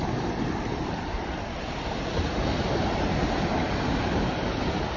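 Steady rush of ocean surf mixed with wind buffeting the microphone.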